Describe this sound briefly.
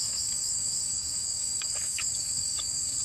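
Steady, high-pitched drone of insects, unbroken throughout, with a few short clicks and taps on top.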